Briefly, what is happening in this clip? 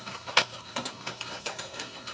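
Close-miked eating sounds of noodles eaten by hand: wet chewing and lip smacks in quick, uneven clicks.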